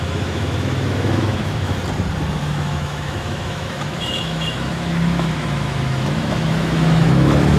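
iRobot Roomba 671 robot vacuum running across a tile floor: the steady hum of its motors and brushes, with a brief high tone about four seconds in.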